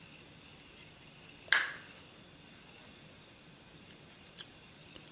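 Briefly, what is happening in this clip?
Pistol grip panels snapping into place on the Norinco 213 frame as they are pressed down.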